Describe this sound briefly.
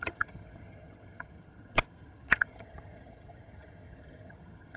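Irregular sharp clicks and knocks heard underwater through a camera's housing, about a dozen in small groups.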